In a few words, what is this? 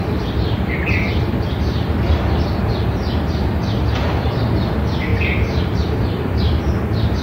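bird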